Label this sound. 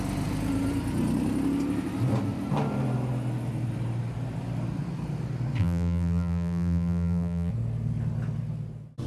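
car engines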